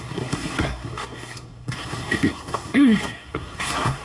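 Plastic packaging crinkling and rustling in the hands as a package is unwrapped, with two short wordless vocal sounds from her in the middle.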